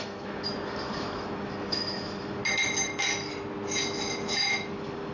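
Several light metallic clinks, most of them in the second half, each leaving a short high ring: a chrome front-fork inner tube and its fittings knocking against other metal as they are handled. A steady low hum runs underneath.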